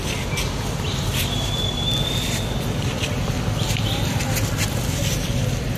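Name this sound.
outdoor ambience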